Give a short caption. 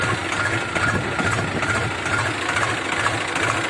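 Farm tractor's diesel engine running steadily as the tractor drives across a field, with an even rapid chugging pulse.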